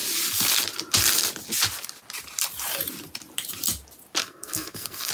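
A striped translucent packaging wrapper being handled and smoothed flat over a card, crinkling in short, irregular crackles.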